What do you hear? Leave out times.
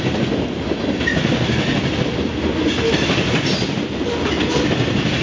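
Freight train cars rolling past.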